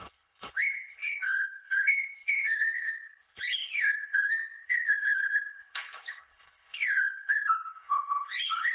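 Timneh African grey parrot whistling: three phrases of short, clear notes that step up and down in pitch, each note starting with a sharp click, the last phrase dropping low and then rising again.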